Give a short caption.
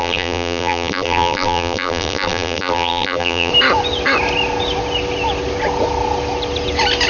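Egyptian goose calling.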